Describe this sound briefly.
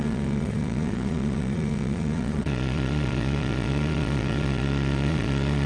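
Two petrol engine generators running in turn. First comes the RK4000iE inverter generator, reading about 68 dB on a sound meter.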